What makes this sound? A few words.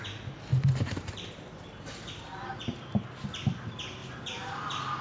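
birds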